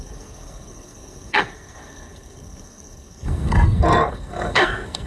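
A monkey calling loudly with rustling, starting suddenly about two-thirds of the way in, with a sharp strike about a second later. Before that, a thin steady high tone and one sharp strike over quiet.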